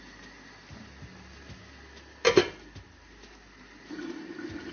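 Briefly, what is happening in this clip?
Small-fish curry simmering in a frying pan with faint bubbling.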